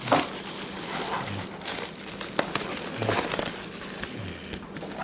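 White packing wrap crinkling and rustling as hands pull it open to unwrap an item, in irregular crackles with one louder crackle just after the start, quieter toward the end.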